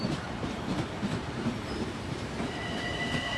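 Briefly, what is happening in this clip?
Long Island Rail Road electric multiple-unit train rolling past, a steady rumble with wheels clicking over rail joints.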